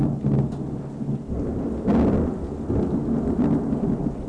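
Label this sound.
thunder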